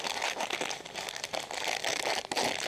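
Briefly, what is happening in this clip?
Christmas wrapping paper being torn open and crumpled by hand right at the microphone: an uneven run of crackling rips and rustles.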